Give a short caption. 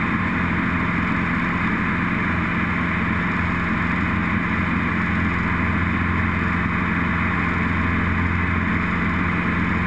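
Light airplane's engine and propeller droning steadily, heard inside the cockpit.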